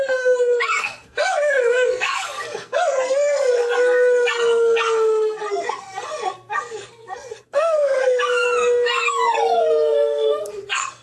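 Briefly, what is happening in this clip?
Several Siberian huskies howling together: long wavering howls that slide down in pitch.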